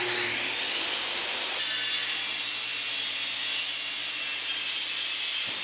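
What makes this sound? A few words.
circular saw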